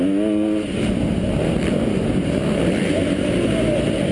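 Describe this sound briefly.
Motocross bike engine revving hard and easing off in quick cycles as it is ridden around a dirt track, heard from a helmet camera on the moving bike.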